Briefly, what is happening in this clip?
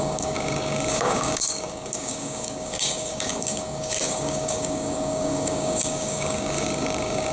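Lego bricks handled by hand.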